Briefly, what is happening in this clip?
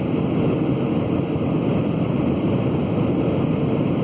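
Steady engine and airflow noise inside an Airbus A320's cabin on approach.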